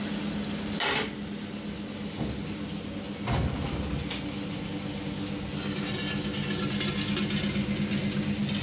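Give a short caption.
Kitchen work over a steady low hum: scattered clinks and knocks of pots and utensils.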